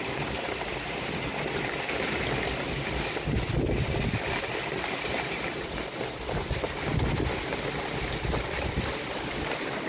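Steady hiss of a heavy downpour, with a few short low gusts of wind, about three and a half and seven seconds in.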